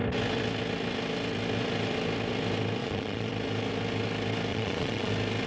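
Pneumatic rock drill running steadily in a gold mine, a loud continuous hammering with a steady hum, cutting in abruptly just after the start.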